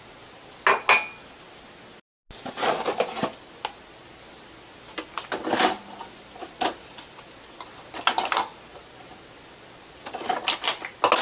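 A mug and the parts of a coffee maker being handled: scattered clicks, knocks and clatters with a brief rustle, the sharpest click near the end.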